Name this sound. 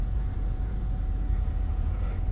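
car engine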